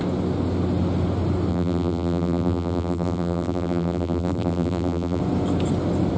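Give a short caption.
Steady low mechanical hum of distant engines or machinery across the harbour, with an even outdoor background.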